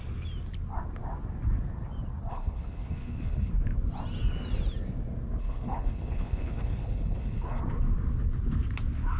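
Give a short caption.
Birds calling.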